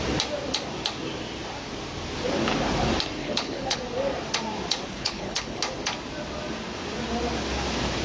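Light, sharp metal taps at an irregular pace: a hammer striking a socket used as a drift to drive a new core plug into a Toyota 2H engine block. A faint voice murmurs underneath.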